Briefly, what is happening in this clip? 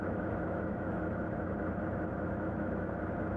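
Volvo FM truck's diesel engine idling steadily, heard from inside the cab.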